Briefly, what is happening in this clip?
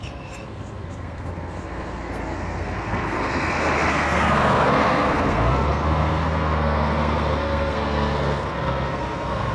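Diesel truck traffic.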